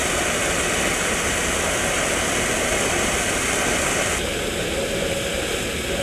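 Steady background noise: an even hiss with a low rumble beneath, no speech. About four seconds in the upper hiss drops away abruptly and the sound turns duller.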